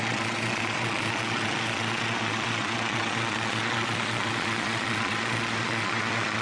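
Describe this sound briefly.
Hot air balloon inflator fans running steadily: an engine hum under a rush of air as they cold-inflate the envelopes.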